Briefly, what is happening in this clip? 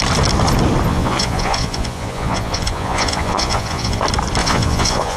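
Mountain bike riding fast down a dirt singletrack, heard from a camera on the rider: a steady low rumble of tyres and wind on the microphone, with the bike rattling over bumps.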